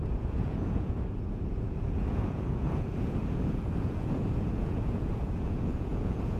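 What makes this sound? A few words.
wind noise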